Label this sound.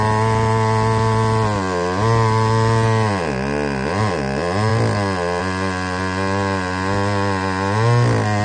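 chainsaw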